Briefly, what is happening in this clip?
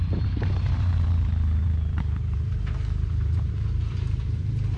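Off-road 4x4 engine running at low revs while crawling over a dirt trail: a steady low rumble.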